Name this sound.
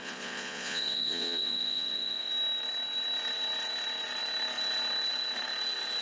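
lathe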